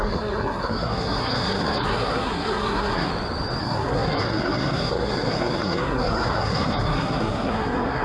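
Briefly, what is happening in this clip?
Wind rushing over the microphone during a paraglider's descent, a steady loud roar that swells now and then. A thin high whistle wavers and glides in pitch above it for long stretches.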